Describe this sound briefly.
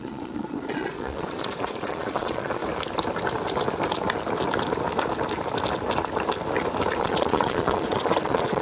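A large aluminium stockpot of boil-up (bacon bones, pumpkin, kumara, potatoes and watercress) bubbling at a steady boil, the open pot crackling with bursting bubbles.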